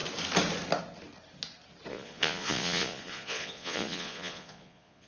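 Mice scrambling inside a clear plastic jar trap: irregular scratching, clicks and rattles against the plastic, dying down near the end.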